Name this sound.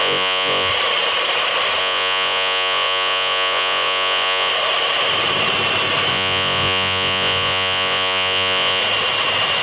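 magnetic drill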